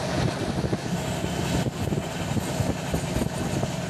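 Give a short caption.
Express passenger train running at speed, heard from inside a moving coach: the steady noise of the wheels on the rails.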